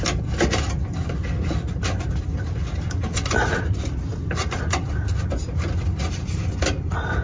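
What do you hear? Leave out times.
Scattered light clicks and rubbing as a diesel fuel filter canister is handled and worked loose by hand, over a steady low background rumble.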